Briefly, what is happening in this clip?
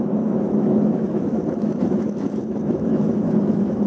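Inside a moving bus: a steady engine drone with tyre and road noise, and a few light rattles.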